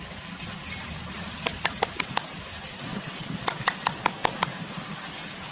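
French bulldog puppy scratching at its neck with a hind paw, the metal collar buckle clinking in two quick runs of sharp clicks, about six a second, the second run a little longer. Steady background hiss underneath.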